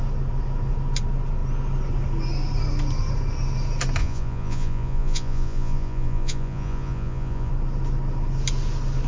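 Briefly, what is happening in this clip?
Steady low hum of the Audi S3's turbocharged four-cylinder idling, heard from inside the cabin. Many light clicks from fingers tapping the touchscreen and buttons run over it.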